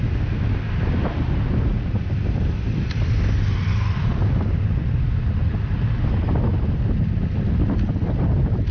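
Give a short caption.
Wind buffeting a bicycle-mounted camera's microphone while riding, a steady low rumble mixed with road and tyre noise.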